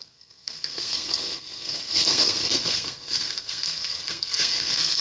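Plastic bubble wrap crinkling and rustling as it is pulled off a scooter's handlebars, with many small irregular crackles. It starts after a brief silence, under a second in.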